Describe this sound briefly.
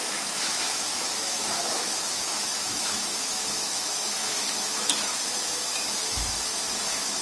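Steady background hiss with a few faint, scattered clicks of steel suturing instruments, a needle holder and tweezers, handling suture thread on a plastic dental model.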